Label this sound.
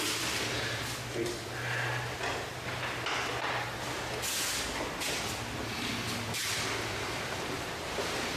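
sword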